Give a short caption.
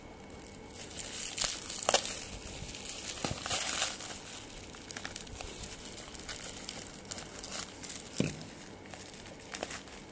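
Plastic bubble wrap crinkling and crackling as it is pulled off plastic pump bottles, in stretches of rustling broken by sharp crackles.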